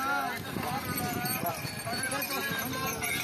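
Several men talking over one another around a pair of Khillar bulls being yoked, with scattered knocks and hoof stamps from the animals and the wooden yoke. A brief high steady tone comes in near the end.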